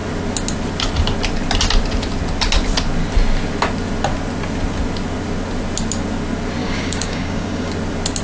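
Typing on a computer keyboard: short, irregular runs of keystrokes with brief pauses between words.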